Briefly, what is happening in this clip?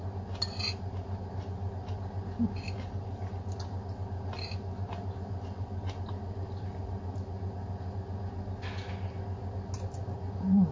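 Metal spoon clinking and scraping against a ceramic plate now and then while eating, over a steady low hum.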